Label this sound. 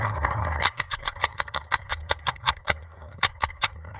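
paintball marker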